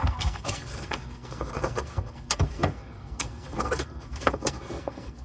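Scattered light clicks, taps and rustles of a thin insulated wire being pushed and tucked into the gap behind a plastic car interior trim panel, over a steady low rumble. The sharpest clicks come about two and a half and four and a half seconds in.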